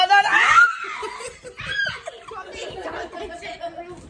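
People laughing and snickering, mixed with bits of voices, loudest and highest-pitched in the first second.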